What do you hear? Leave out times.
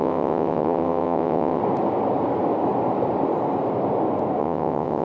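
Steady low rumbling noise echoing through an underground railway station.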